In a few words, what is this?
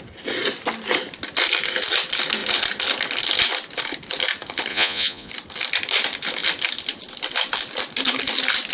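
card wrapper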